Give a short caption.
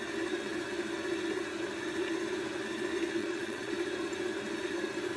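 Stand mixer motor running steadily with a hum and whine while its dough hook mixes and kneads bread dough in a stainless steel bowl.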